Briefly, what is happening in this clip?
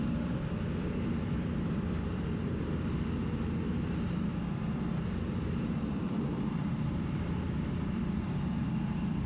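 John Deere 3350 tractor's diesel engine running steadily under load, heard from inside the cab, together with the Zmaj 222 trailed corn picker working the corn rows.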